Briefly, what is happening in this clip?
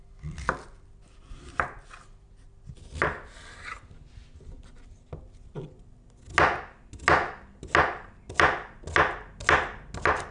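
Chef's knife chopping zucchini on a bamboo cutting board: a few separate cuts.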